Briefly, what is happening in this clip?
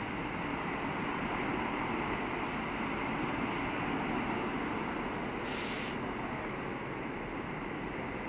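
Running noise of an R160 subway car heard from inside the car: a loud, steady rumble of the train moving through the tunnel, with a faint steady high whine above it.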